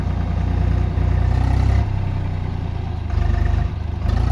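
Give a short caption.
Swaraj 735 XT tractor's three-cylinder diesel engine revving in repeated surges under load, the tractor stuck in mud and trying to drive out.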